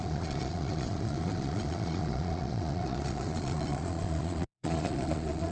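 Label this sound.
horn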